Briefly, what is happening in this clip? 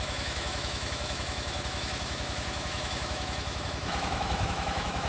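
Belt-driven sawmill band saw and the engine that drives it, running steadily while a log is fed through the blade.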